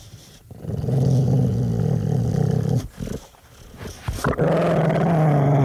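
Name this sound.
dog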